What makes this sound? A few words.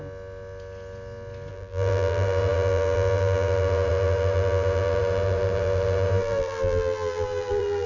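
siren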